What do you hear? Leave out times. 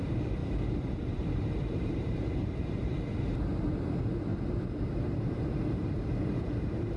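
Steady cabin noise of a Boeing 737-500 on approach, heard at a window seat: an even, low rushing hum of its CFM56 engines and airflow.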